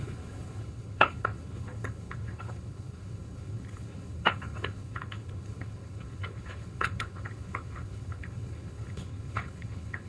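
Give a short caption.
Metal spoon stirring ground spices and water into a paste in a small glass bowl: soft wet squishing with scattered light clinks of the spoon against the glass.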